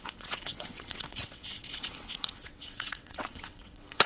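Paper fast-food packaging rustling and crinkling, a run of irregular short crackles and light crunches.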